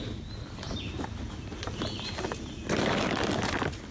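A tarp and cord being handled: faint scattered ticks, then about three seconds in a stretch of rustling, and near the end a short, loud rustle.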